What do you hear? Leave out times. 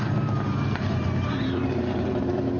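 Several four-cylinder dirt-track race car engines running steadily at low speed as the cars circle the track together.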